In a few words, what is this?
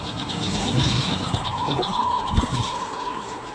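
insect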